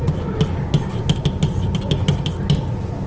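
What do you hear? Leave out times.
A stylus tapping on a pen tablet while handwriting: one click.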